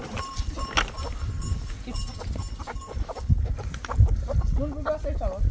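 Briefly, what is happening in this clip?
Goats bleating now and then in a farmyard, mixed with low human voices.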